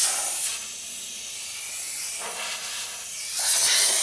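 Compressed air hissing from an air blow gun as it blows dust out from inside a car body panel. The blast swells louder toward the end.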